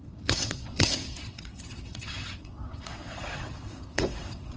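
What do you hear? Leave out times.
Campfire wood popping.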